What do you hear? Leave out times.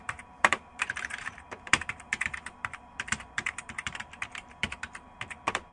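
Keyboard typing.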